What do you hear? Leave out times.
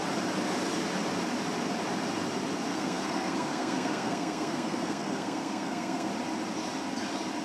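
Car wash air-drying blowers running.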